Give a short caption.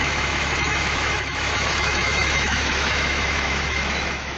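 Steady hum of a motor vehicle engine running.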